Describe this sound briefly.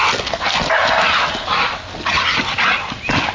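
Two bulldogs making excited dog noises in short bursts, again and again, as they leap and bite at a ball hanging from a tree. Sharp knocks and scuffs come in between.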